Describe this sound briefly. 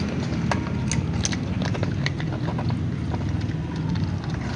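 Several cats crunching dry kibble: many short, irregular crunches and clicks as they chew and pick pellets off a plastic tub, over a steady low rumble.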